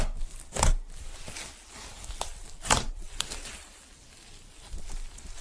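Fluffy slime being pressed, poked and stretched by hand, giving several sharp pops of trapped air about a second apart with crackling between them.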